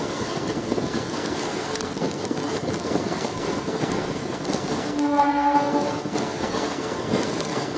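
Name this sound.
train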